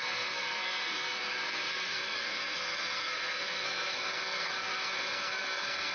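Recorded sound of an electric kitchen blender running at a steady speed, an even motor whir with a hiss.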